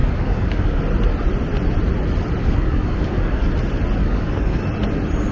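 Steady low rumble of outdoor city street ambience, with no single sound standing out.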